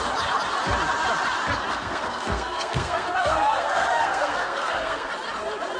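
Studio audience laughing over a row of heavy thumps about once a second, a man skipping rope on the floor above, heard through the ceiling.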